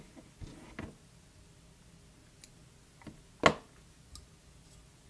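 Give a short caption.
A few light clicks and knocks from fly-tying tools being handled at the bench.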